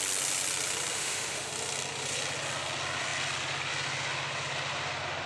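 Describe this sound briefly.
Air Tractor AT-402B agricultural plane's PT6A turboprop engine and propeller droning as it flies low overhead.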